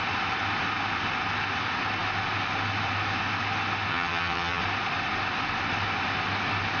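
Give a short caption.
Steady drone of a light aircraft's engine and propeller in cruise, mixed with rushing airflow over a wing-mounted camera: a constant low hum under a broad wind hiss, unchanging throughout.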